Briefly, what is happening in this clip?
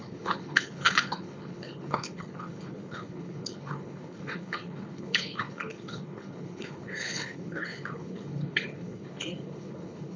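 A person chewing crisp raw vegetables close to the microphone: irregular crunches and wet mouth clicks over a low steady hum.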